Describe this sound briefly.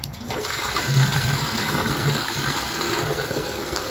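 Electric submersible sump pump running in the pit with a steady hum.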